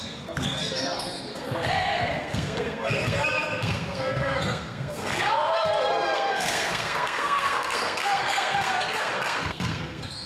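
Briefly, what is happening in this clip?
Basketball game on a hardwood gym floor, echoing in the hall: the ball bounces, sneakers squeak in short high chirps, and players shout.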